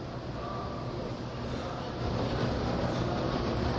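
Steady low rumbling noise with a hiss over it, growing louder about two seconds in.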